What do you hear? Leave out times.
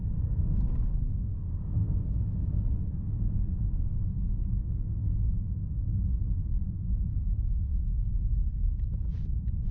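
Interior cabin sound of a 2022 Mercedes-Benz GLE 350 4Matic on the move: a steady low road and tyre rumble under its 2.0-litre turbocharged inline-four.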